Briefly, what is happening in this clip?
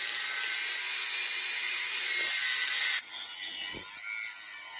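Angle grinder with a thin cut-off disc cutting through a metal pipe clamped in a vise.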